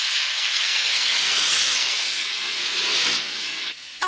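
Heavy rain falling in a steady, loud downpour, cutting off just before the end.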